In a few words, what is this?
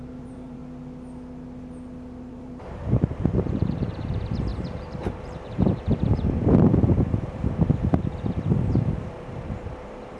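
wind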